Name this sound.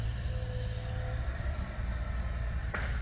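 footsteps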